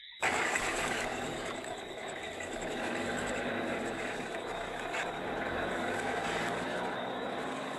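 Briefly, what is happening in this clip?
Steady high-pitched drone of night insects, broken by a few short sharp sounds.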